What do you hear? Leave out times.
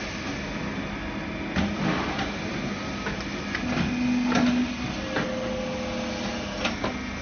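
XY4965 plane hydraulic embossing machine running, its motor and pump giving a steady hum.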